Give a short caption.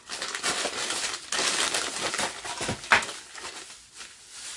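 Plastic shopping bags and snack wrappers crinkling and rustling as items are dug out by hand.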